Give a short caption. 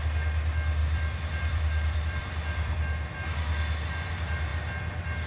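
Diesel-electric freight locomotives running with a steady deep engine rumble as the train approaches.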